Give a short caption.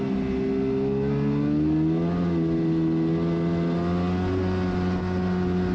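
Kawasaki 750 two-stroke jet-ski engine driving a jet jon boat, running hard at speed.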